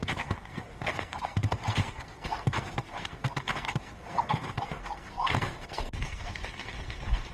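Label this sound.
footsteps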